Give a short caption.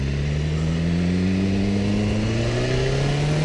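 BMW S 1000 RR inline-four engine pulling away on light throttle, its pitch climbing steadily. Two upshifts break the climb.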